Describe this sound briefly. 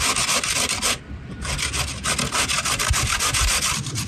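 Fast, rhythmic rasping strokes in several bouts separated by short pauses, the sound of something being scraped, grated or sawn by hand.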